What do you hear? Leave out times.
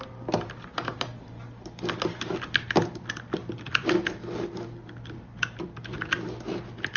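Typing on a Dierya 60% mechanical keyboard with Outemu Brown switches: rapid keystroke clacks in irregular runs with brief pauses between them. A faint steady low hum lies underneath.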